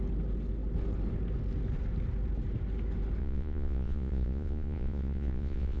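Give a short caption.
Propeller-driven light aircraft flying low overhead.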